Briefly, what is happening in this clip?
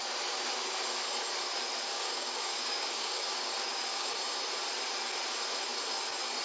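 Ridgid table saw running steadily, its motor and blade giving a constant high whine, while an MDF disc is turned against the blade to trim it round.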